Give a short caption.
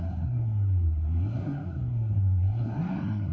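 Simulated road-motorcycle engine sound played through a Renault Clio IV's speakers by a Bluetooth engine-sound gadget, following the car's engine as it is revved in place.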